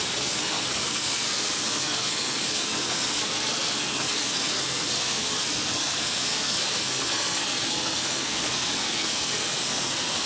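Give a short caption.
Case 2166 combine harvester running steadily while harvesting corn: a constant machine drone and hiss.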